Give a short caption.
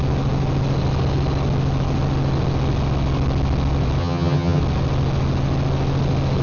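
Robinson R44 helicopter in level flight, heard from inside the cabin: the piston engine and rotors make a loud, steady drone with a strong constant low hum.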